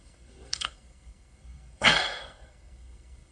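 A man sighing once, a breathy exhale about one and a half seconds in that fades out, after a couple of faint clicks near the start.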